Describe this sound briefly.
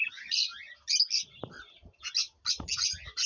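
A flock of budgerigars chattering with dense, rapid high chirps and warbles that go on almost without a break.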